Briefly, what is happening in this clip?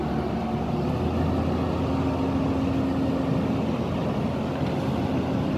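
Tree-service crane truck's engine running steadily.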